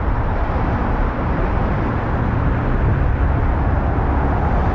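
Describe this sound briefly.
Car driving on a city road.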